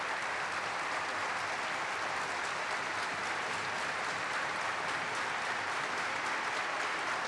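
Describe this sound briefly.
Audience applauding steadily.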